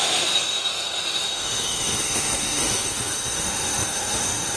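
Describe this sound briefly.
Electric circular saw with a diamond blade, mounted on a pivoting circle-cutting jig, running and cutting a circular groove into a concrete floor overlay, with its dust-extraction vacuum running.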